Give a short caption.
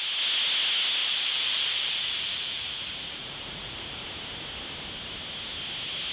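Korg ARP 2600FS noise generator heard straight from its output with no filter, as its noise colour control is turned: a loud hiss, brightest high up, that swells and fades several times.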